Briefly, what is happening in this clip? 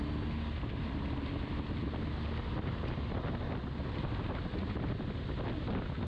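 BMW R 1250 GS boxer-twin engine running as the motorcycle rides along, with wind rushing over the microphone.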